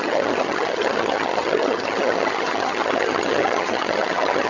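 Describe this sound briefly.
Shallow rocky stream running steadily, a continuous babble of water over stones.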